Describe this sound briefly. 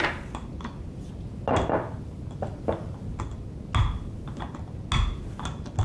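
Metal rolling pin with handles being rolled back and forth over dough on a silicone mat on a wooden board.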